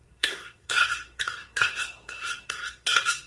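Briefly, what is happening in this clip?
Metal spoon scraping and tapping margarine out of a small stainless-steel bowl: a dozen or so short, irregular strokes, each with a light metallic ring.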